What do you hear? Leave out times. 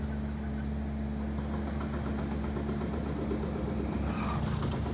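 Bobcat S450 skid-steer loader's diesel engine running steadily.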